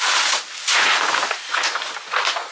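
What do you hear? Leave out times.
Gold metallic gift bags, tissue paper and foil gift wrap crinkling and rustling as they are handled and pulled open, loud and irregular.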